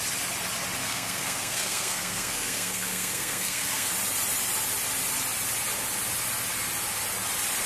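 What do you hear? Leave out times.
Wood crushers running steadily, their motors humming under a loud, continuous hiss and grind as waste wood sticks are fed in and chewed into sawdust.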